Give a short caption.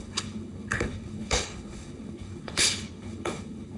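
Handling of a 13-inch iPad Air being fitted into an ESR Rebound Hybrid Case 360, a clear hard back with a rubbery black bumper: about a dozen irregular clicks and taps as the tablet is set down and pressed into the frame.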